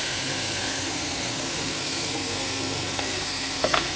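Grated carrot and cabbage sizzling steadily in hot oil in a small non-stick pan, stirred with a spatula. Near the end a few sharp clicks as chopped green capsicum is scraped from a plastic bowl into the pan.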